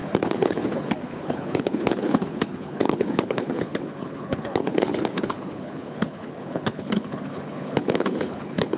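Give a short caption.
Fireworks display: a dense, unbroken run of sharp cracks and pops as many comets and small shells fire and burst together.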